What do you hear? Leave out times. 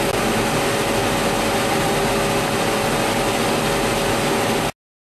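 CNC milling machine running.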